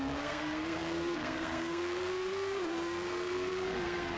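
Suzuki GSX-R1000 superbike's inline-four engine running loud at high revs under acceleration, its pitch climbing with two brief dips about one and a half and three seconds in, then holding steady, with wind noise on the bike-mounted microphone.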